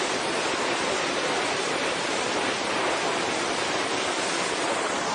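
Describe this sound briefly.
F-35C's single turbofan jet engine spooling up on the carrier catapult.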